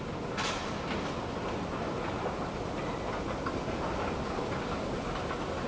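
Steady mechanical rumble with scattered rattling clicks in a Stockholm tunnelbana station, with a short hiss about a second in.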